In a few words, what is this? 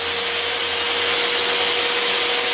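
electric motor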